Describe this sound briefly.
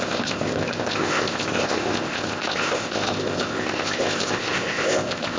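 Scraping and rustling of cloth and body dragging over stone paving as a man army-crawls forward on his belly, with many small irregular clicks and crackles.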